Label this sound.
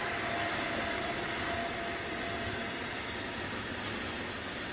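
train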